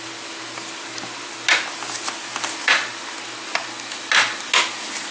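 Kittens moving about in a cardboard box, making a handful of sharp taps and clicks, about five spread from one and a half seconds in to the end, over a faint steady hum.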